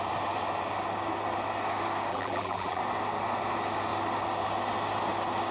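John Deere 6910 tractor's six-cylinder diesel engine running steadily under load as it works across the field, an even, unchanging drone.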